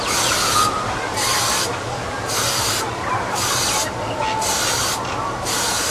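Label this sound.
spray can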